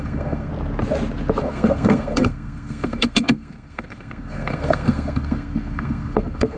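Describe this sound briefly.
Two spanners working the threaded adjuster nuts on a Jaguar XK8's gear selector cable, loosening them off: scattered sharp metallic clicks and clinks of the tools on the nuts.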